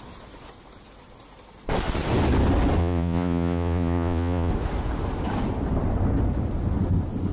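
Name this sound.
thunder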